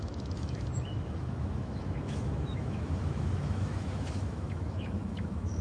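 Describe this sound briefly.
Outdoor nature ambience: birds giving short chirps and a brief buzzing trill, over a steady low background rumble.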